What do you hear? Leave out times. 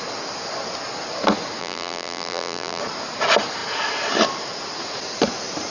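A cleaver chopping potatoes on a wooden cutting board.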